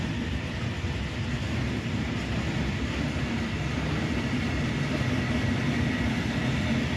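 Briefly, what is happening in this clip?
Long freight train of Eas open goods wagons rolling past at a steady speed, a continuous rumble of wheels on rail.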